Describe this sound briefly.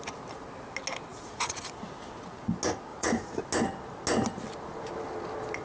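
Hammer striking a chisel set against the head of a seized, stripped Allen bolt on a Yamaha XJ900S carburettor intake flange, to shock it loose. Sharp metallic blows come in short bursts of two to six.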